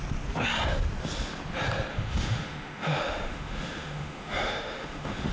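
A skier's heavy breathing, panting in and out roughly once a second, the loudest breath about half a second in. He is out of breath from working through deep powder snow.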